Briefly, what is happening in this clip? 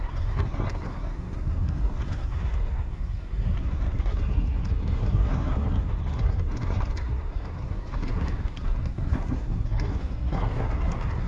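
Mountain bike ridden fast down a rough downhill track on an onboard camera: constant wind rumble on the microphone, with the bike and tyres rattling over the ground.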